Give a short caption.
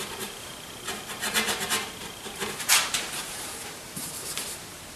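Bristle brush rubbing oil paint in short scrubbing strokes.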